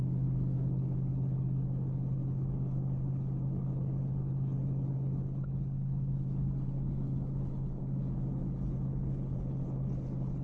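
Steady low drone of road and engine noise inside a vehicle's cabin, cruising at highway speed.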